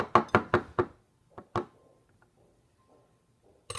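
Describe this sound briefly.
Metal garlic press and a table knife clinking and knocking together.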